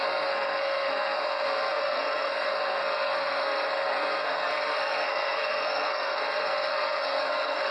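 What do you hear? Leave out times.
Soy protein food extruder running under load: an unbroken whirring machine noise with a steady hum, as the screw pushes the steaming dough out through the die.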